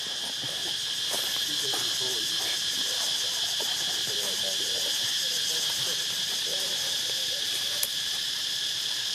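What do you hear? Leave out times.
A steady, high insect chorus of crickets or cicadas.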